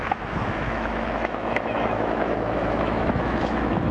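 Firefighting helicopter running close by, its rotor and engine noise growing slightly louder, with wind rumbling on the microphone.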